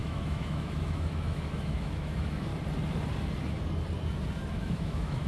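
Spinning water ride running: its machinery gives a steady low drone, under water pouring from spouts along the trough's rim and splashing into the pool.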